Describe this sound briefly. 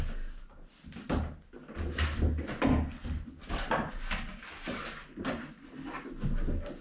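Wooden dining table creaking and knocking under a climber's weight as he moves hand over hand and swings his feet around its rim.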